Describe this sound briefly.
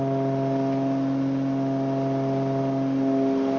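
Cessna 402B's twin propeller engines at takeoff and climb power, heard inside the cabin: a steady drone with a strong, even propeller hum.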